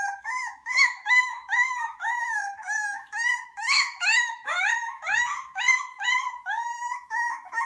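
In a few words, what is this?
puppy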